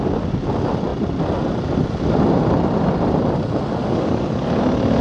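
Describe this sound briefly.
Dirt bike engine running under way on a gravel track.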